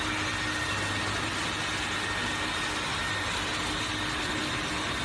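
Three-phase heavy-duty industrial vacuum cleaner with a 3.0 kW turbine motor running steadily: a constant whine over rushing air.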